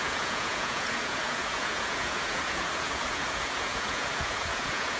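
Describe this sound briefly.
A small spring-fed waterfall splashing steadily into the river as a constant rush of water.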